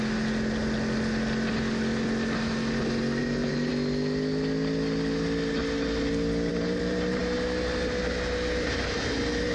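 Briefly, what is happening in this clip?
A 2010 Yamaha R1's crossplane inline-four engine under way, heard from on board.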